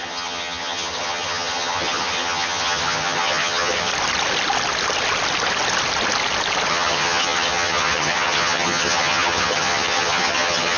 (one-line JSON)
{"title": "Austin, TX, USA - Mansion Runoff Springs", "date": "2015-08-02 19:36:00", "description": "Recorded in a spring cove on the Lower Colorado River (Town Lake) with a Marantz PMD661 and a DPA4060 [mono]", "latitude": "30.28", "longitude": "-97.78", "altitude": "171", "timezone": "America/Chicago"}